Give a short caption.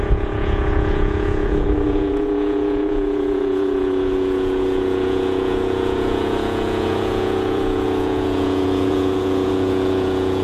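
Big farm tractor engine running steadily under load while pulling a plow, a loud drone whose pitch drifts slightly up and down.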